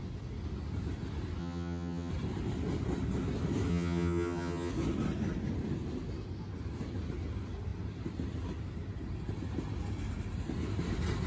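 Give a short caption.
Freight train of open-top hopper cars rolling past close by: a steady rumble of steel wheels on the rails, with a few sharp clicks and clanks.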